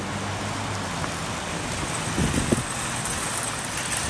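Honda Magna motorcycle's V4 engine idling steadily, with a short louder burst a little past halfway.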